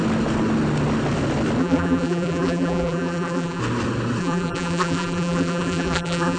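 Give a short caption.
Class 55 Deltic locomotive's twin Napier Deltic two-stroke engines running hard, a loud steady drone heard close up from the train.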